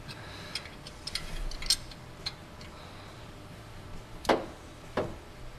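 Open-end wrench clicking against an exhaust header flange bolt as it is worked a little at a time, trying to snug up a bolt that is still loose. A few light metallic ticks, then two louder clicks near the end.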